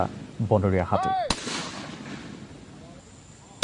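Two loud explosive bangs about two seconds apart, each followed by a fading echo. They are blasts set off by forest staff to scare wild elephants away.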